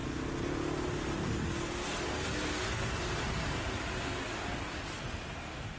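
City street traffic: an engine hum, then a car driving past close by about two and a half seconds in, over a steady low rumble.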